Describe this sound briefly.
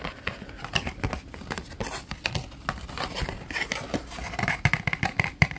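A stiff piece of card handled close to the microphone: fingers tap and scratch rapidly and irregularly on its surface, and it crinkles as it flexes.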